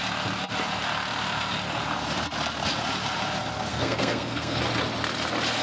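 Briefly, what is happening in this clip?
Wood chipper running steadily and grinding redwood branches as they are fed into its chute.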